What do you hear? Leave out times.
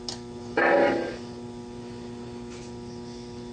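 A click as track power is switched on to a Lionel sound car.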